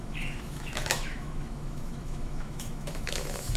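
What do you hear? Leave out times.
A person chewing a soft sushi roll, with scattered faint mouth clicks and smacks over a low, steady room hum.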